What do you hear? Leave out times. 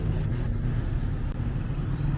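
Outdoor street ambience: a steady low rumble of road traffic, with faint scattered sounds above it.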